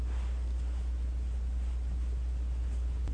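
Gear being handled in an SUV's open cargo area: faint rustling and a couple of light clicks near the end, over a steady low rumble.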